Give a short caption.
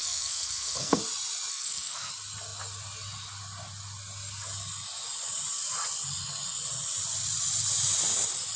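Steady hissing of gas at the fridge's evaporator tubing, swelling and fading in strength, over a low hum that drops out now and then, with a few light clicks.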